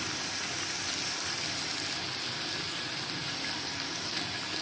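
Potato-and-onion fritters in gram-flour batter sizzling steadily in deep hot oil, with one brief knock right at the start.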